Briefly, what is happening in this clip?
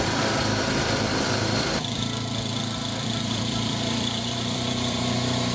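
A gas snowblower engine running steadily while the machine throws snow.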